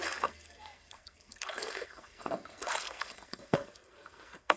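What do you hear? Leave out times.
River water splashing and sloshing as a hooked fish thrashes at the surface and is lifted out, with water stirred by someone wading chest-deep.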